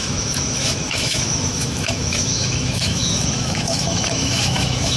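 Steady high-pitched insect drone, like crickets, with scattered sharp clicks and taps, the loudest about one and a half seconds in, as marinated tilapia pieces are turned by hand in a steel bowl.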